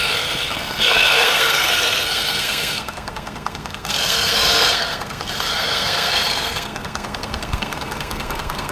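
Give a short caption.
Wood lathe spinning a wooden workpiece while a hand-held turning tool cuts into it.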